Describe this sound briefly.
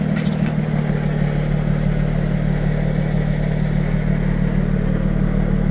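Lotus Exige S V6 Roadster's supercharged 3.5-litre V6 idling steadily.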